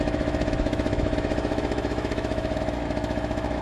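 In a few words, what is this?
circular saw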